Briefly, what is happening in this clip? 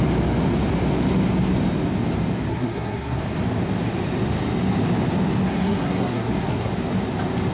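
Bucyrus-Erie 1250 walking dragline walking: a loud, steady heavy-machinery drone with a low hum.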